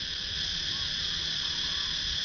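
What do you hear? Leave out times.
Cicadas calling in a steady, unbroken chorus: a high, continuous buzz with a fast pulse, swelling slightly a couple of times.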